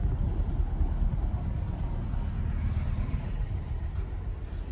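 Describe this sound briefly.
A motor vehicle engine running steadily with road noise, a low rumble throughout.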